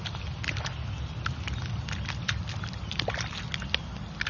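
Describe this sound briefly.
A hand stirring watery clay slurry in a small stone-lined pit.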